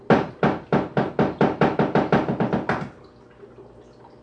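A raw egg tapped over and over against the rim of a plastic mixing bowl to crack it: one sharp knock, then a quick, even run of about six knocks a second for nearly three seconds, stopping suddenly.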